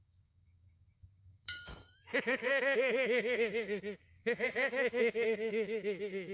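A short metallic ding, then a man's loud, rapid ha-ha-ha laugh in two long stretches with a brief break in between.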